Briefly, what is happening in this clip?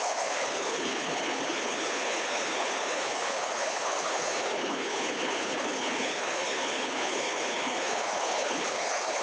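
Steady rushing noise of a CT-114 Tutor jet's turbojet engine and airflow, heard from inside the cockpit in flight.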